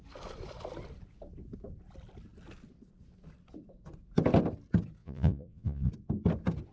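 A run of sharp knocks and thumps in a small aluminium boat, several a second, starting about four seconds in while a hooked bass is played to the boat. Before that there is a softer rustling hiss.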